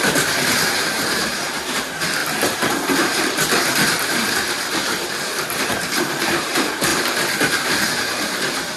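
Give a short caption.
Two Tamiya Mini 4WD Mach Frame cars racing on a plastic track: the high whir of their small electric motors and gears, with a constant rattle of rollers and tyres on the track walls.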